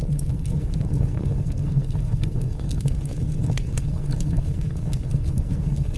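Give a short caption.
Fire burning close by: a steady low rumble with scattered sharp crackles.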